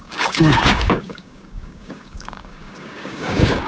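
Splashing and knocks as a small fish is swung out of the water on the line and brought aboard a plastic kayak. The loudest burst comes about half a second in, and a swelling rustle with a low thump comes near the end.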